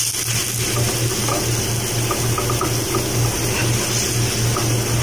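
Water with fried garlic simmering in a frying pan, a steady bubbling hiss with small scattered pops as it nears the boil. A short hiss at the start and a faint low pulsing hum underneath.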